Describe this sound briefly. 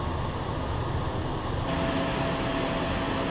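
Cockpit noise of a Hawker 800SP business jet taking off and climbing: its turbofan engines and airflow make a loud, steady drone.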